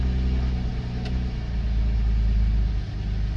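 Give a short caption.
Jaguar E-Type Series 3's 5.3-litre V12 engine, warming up after a cold start.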